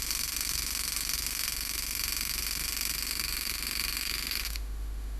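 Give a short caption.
Homemade hand engraving machine driving a 98-degree carbide graver through 304 stainless steel.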